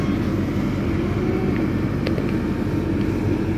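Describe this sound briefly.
British shorthair kitten meowing several times in quick succession, short high calls that waver in pitch, asking to be put by its mother to nurse, over a steady low rumble.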